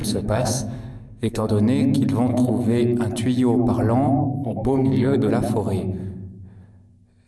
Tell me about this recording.
Into the underground mine, I found a tube going to the surface, passing through 80 meters of hard ground. I made a phone call to the Radio Aporee auditors, with an inane hope to be heard. Of course the tube transforms the voice and above all, the very strong lack of oxygen makes me speak with a curious deformed accent ! Was it really a good idea ? Not sure !